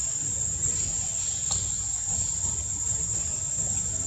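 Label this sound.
animal call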